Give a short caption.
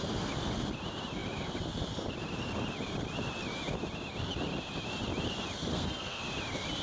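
Motorcycles and a car running along a road in a slow convoy: a dense steady engine and road noise.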